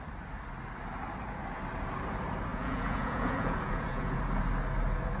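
Road traffic noise: a steady rush of passing vehicles that slowly grows louder.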